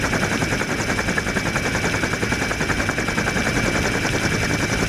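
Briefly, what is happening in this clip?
Helicopter rotor and turbine heard from on board: a rapid, steady beating of the blades with a steady high whine over it.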